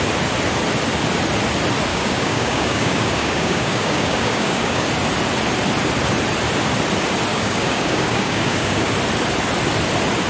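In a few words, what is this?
river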